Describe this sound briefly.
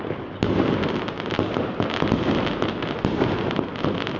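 Fireworks display: rockets going up and shells bursting in a rapid, continuous barrage of bangs and crackling, with no pause.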